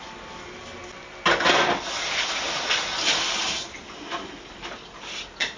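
Kitchen tap running into a sink for about two seconds, with dishes and cutlery knocking and clinking as they are washed.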